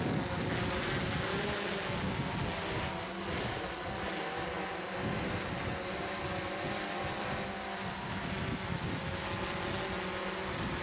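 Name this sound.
drone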